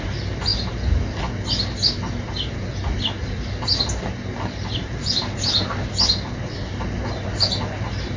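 Permanent marker squeaking on an inflated rubber balloon: many short, high squeaks in an irregular run as the tip is scrubbed back and forth to colour in a patch, over a low steady hum.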